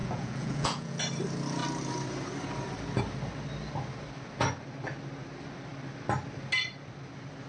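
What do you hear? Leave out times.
Heavy steel cleaver chopping mutton on a wooden chopping block.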